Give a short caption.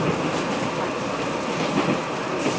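Train rolling through a station without stopping, heard from inside a passenger coach: a steady rumble of wheels on rails with a few faint knocks.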